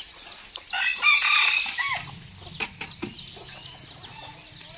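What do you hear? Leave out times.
Village chickens.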